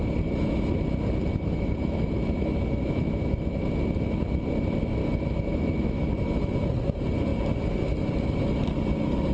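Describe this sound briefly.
Cruiser motorcycle at steady highway speed: engine running under a heavy, even rush of wind noise on the microphone, with a thin steady whine over it.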